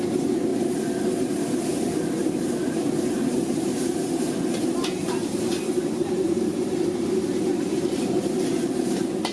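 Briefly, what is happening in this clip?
Wok stir-frying over a high gas flame: a steady loud rush of burner and cooking under the ladle working the wok.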